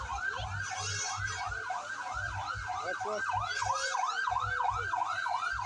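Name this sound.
siren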